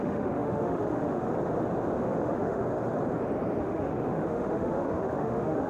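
Steady rushing roar of fast-flowing river water.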